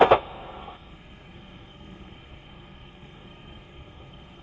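The last few rounds of a burst from an AH-64 Apache's 30 mm chain gun, rapid evenly spaced shots about ten a second, stopping just after the start. It then gives way to a faint steady hum and hiss of the helicopter's recorded audio line.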